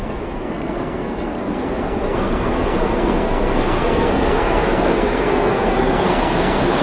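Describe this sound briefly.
A train pulling into a station: its rumble builds.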